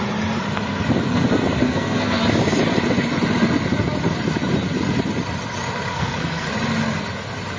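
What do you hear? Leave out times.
Diesel engines of JCB backhoe loaders running steadily.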